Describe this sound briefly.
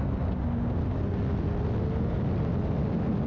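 Heavy wind noise on the microphone, with a Triumph Street Triple 765 RS's three-cylinder engine underneath, its pitch rising and falling with the throttle.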